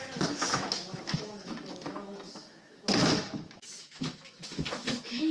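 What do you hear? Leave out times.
Indistinct voices.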